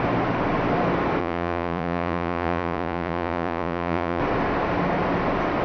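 Loud, steady machinery noise with a faint hum from high-temperature jigger dyeing machines and their plant running in a textile dyeing works.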